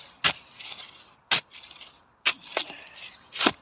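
About five sharp, irregularly spaced strikes of a hand digging tool driven into the earth of a bank.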